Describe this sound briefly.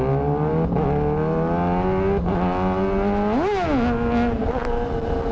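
Kawasaki Ninja ZX-10R's inline-four engine heard from the rider's seat, pulling up through the gears.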